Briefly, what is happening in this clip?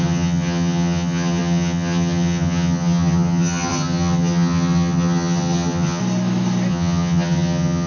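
Off-road 4x4 engine revved up and down again and again as the vehicle claws up a muddy slope.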